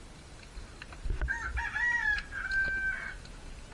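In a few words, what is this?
rooster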